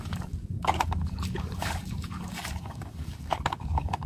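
Water splashing and sloshing in irregular strokes as a plastic toy dump truck is swished and rinsed by hand in a tub of water.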